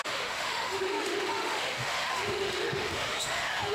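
Arena crowd noise with a basketball being dribbled on a hardwood court, a few separate bounces standing out over the steady hum of the crowd.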